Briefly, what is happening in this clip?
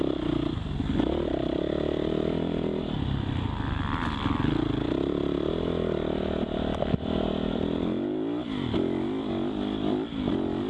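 2018 Yamaha YZ450F's single-cylinder four-stroke engine running hard, its pitch rising and falling repeatedly as the throttle is opened and backed off, with brief lifts of the throttle along the way.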